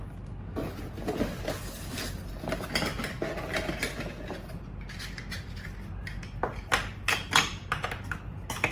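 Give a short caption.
Small bamboo-fibre plant pots and their trays being taken out of a cardboard box and set down on a glass tabletop: scattered light clacks and knocks, with rustling of cardboard and paper between them.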